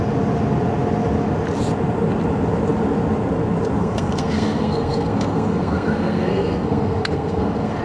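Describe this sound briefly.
Steady road and engine noise of a car driving at highway speed, heard from inside the cabin, with a faint steady hum and a few light clicks.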